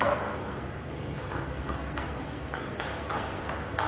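Table tennis rally: the celluloid-type ball clicking off the rubber paddles and bouncing on the table. It makes a quick run of sharp ticks about every half second, and the loudest comes about a quarter second in.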